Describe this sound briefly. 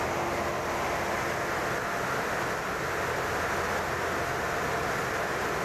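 Steady industrial machinery noise, an unbroken din with a faint steady hum in it.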